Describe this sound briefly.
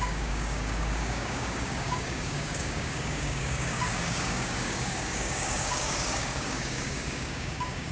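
City street traffic: a steady hum of cars passing.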